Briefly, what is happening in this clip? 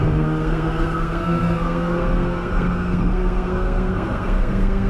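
Spec Miata's 1.8-litre four-cylinder engine, heard from inside the cockpit, pulling hard with its pitch climbing steadily.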